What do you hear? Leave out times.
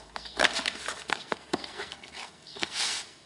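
A new cabin air filter being handled in its cardboard box and plastic wrapping: irregular rustling and crinkling with sharp clicks.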